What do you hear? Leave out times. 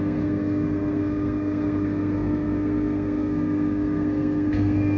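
A steady machine hum made of several held tones, with no change in level.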